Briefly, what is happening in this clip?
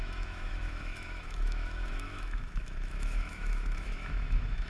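Dirt bike engine running while riding through deep snow, revving up and down, over a steady low rumble.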